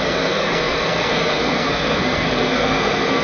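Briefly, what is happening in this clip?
CNC engraving machine running during a laser-diode pass over wood: a steady machine whir and hiss with a constant high whine, unchanging throughout.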